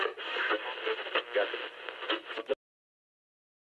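A person's voice heard through a narrow, tinny, radio-like band, cutting off suddenly a little under three seconds in.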